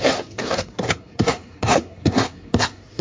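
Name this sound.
scraping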